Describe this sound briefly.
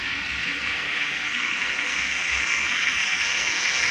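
Model railway train rolling past close by on the track: a steady hiss of small wheels on the rails with a low rumble, growing louder as the wagons pass.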